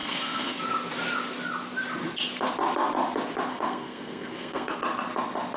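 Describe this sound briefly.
Sheltie puppies at play.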